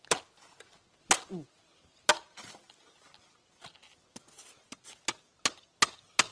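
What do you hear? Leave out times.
Sharp chopping strikes on wood with a hand tool.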